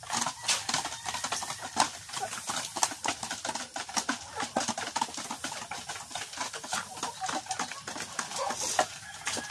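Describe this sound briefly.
A flock of Rhode Island Red hens clucking, with many short clicks and rustles throughout.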